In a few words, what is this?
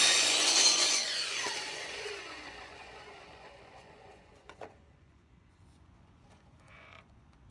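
power saw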